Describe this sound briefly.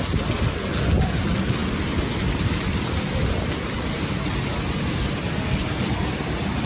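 Heavy rain pouring steadily onto wet paving stones.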